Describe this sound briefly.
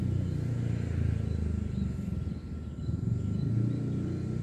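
Low rumble of a motor vehicle engine running, its hum wavering a little in pitch.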